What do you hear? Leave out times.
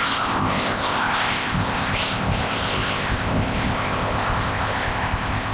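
Boeing 737-400's CFM56-3 turbofan engines running at taxi power as the jet rolls past and away, a steady jet whine over a rumble.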